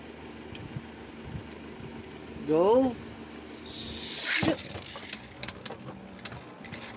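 Two Beyblade launchers ripped at once about four seconds in, a loud rasping zip lasting under a second, followed by the spinning tops landing and clacking against each other and the plastic stadium in scattered sharp clicks.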